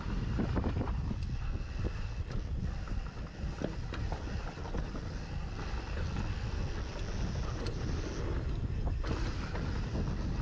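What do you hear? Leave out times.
A mountain bike ridden down an enduro trail: wind buffeting the microphone over tyre noise, with frequent knocks and rattles from the bike over rough ground.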